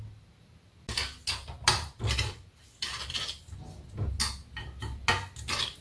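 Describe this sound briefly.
A metal spoon clicking and scraping against a ceramic bowl, stirring chili powder into a seasoning paste.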